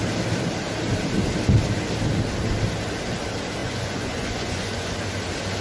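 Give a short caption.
Heavy tropical rain pouring steadily on forest foliage.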